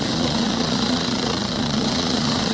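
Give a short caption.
Four-bladed light helicopter running on the pad with its main rotor turning: a steady engine hum and whine.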